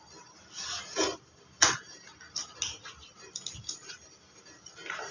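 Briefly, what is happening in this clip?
Banana leaf crackling and rustling as it is rolled up and folded around batter, in short scattered crackles.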